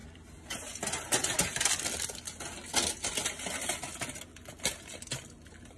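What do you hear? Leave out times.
Metal spoon clicking on a glass dish and scraping through dry, crumbly cornstarch.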